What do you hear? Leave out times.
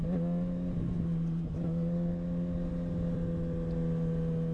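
Kawasaki ZX-6R inline-four sportbike engine running with its stock muffler removed, heard from on the bike.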